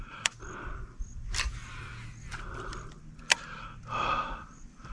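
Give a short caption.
Birds in the mangroves calling, a short call repeated over and over, over a steady low hum from the boat's electric trolling motor.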